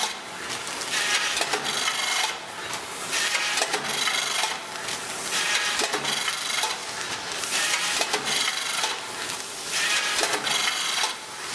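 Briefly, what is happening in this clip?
Vertical form-fill-seal powder packing machine with an auger filler running.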